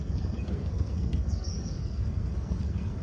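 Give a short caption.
Outdoor ambience of a steady low rumble.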